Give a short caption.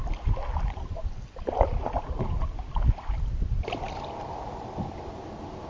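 Water splashing and gurgling around a canoe under paddle, in irregular strokes over a low rumble.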